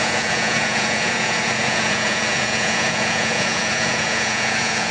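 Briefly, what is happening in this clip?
Small engine-driven portable track tool running steadily under load on the rails, a continuous machine noise with a constant hum.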